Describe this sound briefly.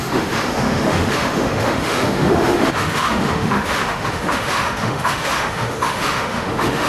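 Sawmill lumber-handling machinery running: steel chain transfer conveyors rattle and softwood boards clatter against each other and the steel, with many sharp knocks.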